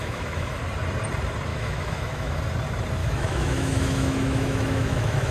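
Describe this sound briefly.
Busy street traffic heard from an open cyclo: a steady low rumble from a bus's engine running close alongside, with motorbikes moving around it.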